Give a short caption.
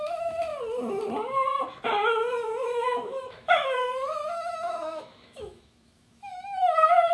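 A small terrier-type dog "talking" to its owner.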